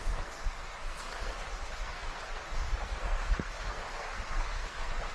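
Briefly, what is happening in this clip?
Flowing river water: a steady rushing hiss of a small river, with a couple of faint sharp clicks.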